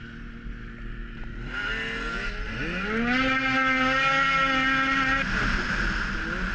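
Ski-Doo snowmobile engine idling, then revving hard as the sled pulls away. Its pitch climbs steeply, holds high at speed, and eases off about five and a half seconds in.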